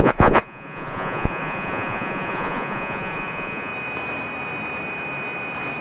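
A few sharp clicks as a radio transmission ends, then a steady hiss of Cessna 172E cockpit noise in flight, with a faint steady high tone.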